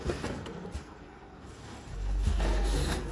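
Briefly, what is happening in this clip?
Vertical form-fill-seal packing machine with an auger filler running through its bagging cycle. It gives sharp mechanical clicks and knocks with short air hisses.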